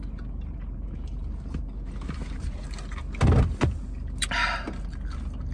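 Steady low hum of a car's engine running, heard from inside the cabin, with one loud thump about three seconds in and a short rustle just after it.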